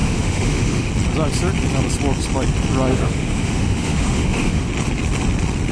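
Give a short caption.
BMW F800GS parallel-twin engine running at steady cruising speed on the road, under heavy wind rush on the microphone.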